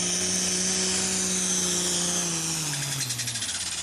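Turbocharged diesel engine of a light pro stock pulling tractor running flat out under load, with a steady deep note and a high turbo whine. About three seconds in the engine note drops in pitch and the sound falls away as the engine is throttled back.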